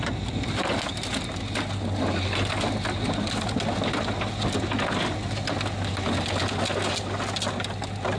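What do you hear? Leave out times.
Timber truck's engine running steadily while its hydraulic crane grab works the load of thin slab wood.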